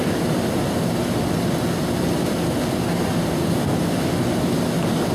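Steady, even background noise of an indoor pool hall, a low rumble with no distinct events.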